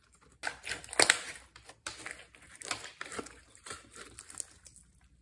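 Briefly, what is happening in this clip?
Slime being mixed and squished, giving quick, irregular sticky crackles and pops.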